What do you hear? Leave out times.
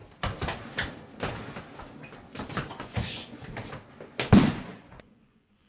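Two men grappling in a struggle.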